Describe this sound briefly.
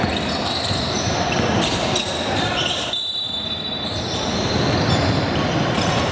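A basketball bouncing on a court during a game, amid general game noise of players and spectators.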